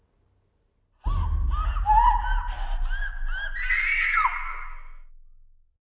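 A young woman's anguished screaming and wailing: a run of broken cries that rise and fall in pitch, over a deep rumble. It cuts in suddenly about a second in and fades out near the end.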